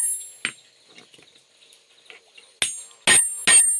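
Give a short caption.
Hand hammer forging a red-hot steel spade blade on a small steel anvil block.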